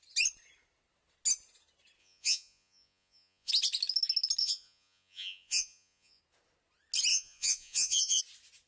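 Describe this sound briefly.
Rosy-faced lovebirds calling.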